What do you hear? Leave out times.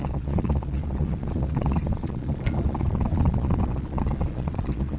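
Wind buffeting the microphone of a camera on a moving bicycle, with the rattle and bumps of the bike rolling over the road, all sped up to double speed.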